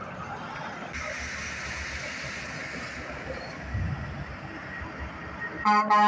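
Truck air horn giving two short toots, one close after the other, over steady highway traffic noise with passing trucks.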